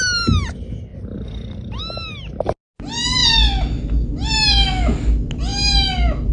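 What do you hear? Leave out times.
An orange tabby kitten gives two high-pitched meows.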